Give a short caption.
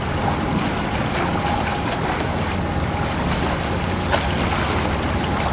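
Steady rushing of wind on the microphone and water at the shore, with a faint steady hum underneath and a few light crackles.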